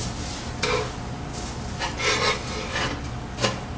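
Black spatula scraping and tapping on the nonstick plate of an electric griddle as masa gorditas are turned: a handful of short, irregular scrapes, with a sharper tap about three and a half seconds in.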